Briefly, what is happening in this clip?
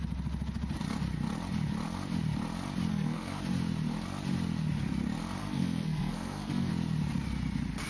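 Linhai Aeolus 300 scooter's single-cylinder four-stroke engine running through a newly fitted large aftermarket exhaust.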